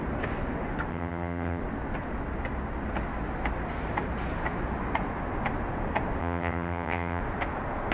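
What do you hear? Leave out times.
Busy city street at night: a steady wash of traffic.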